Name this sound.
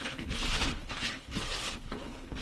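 hand plane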